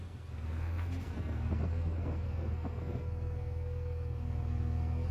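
JCB 3DX backhoe loader's diesel engine working under load, getting louder about half a second in as the arm lifts a bucket of soil, with a run of knocks and rattles in the middle and a steady whine over the engine from about one and a half seconds in.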